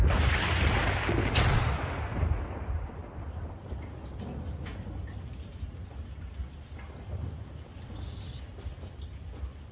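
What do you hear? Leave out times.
Thunderstorm: a steady hiss of rain.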